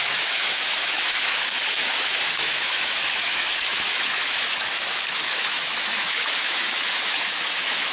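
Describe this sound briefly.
Small lake waves washing and splashing against shoreline rocks as a steady rushing wash.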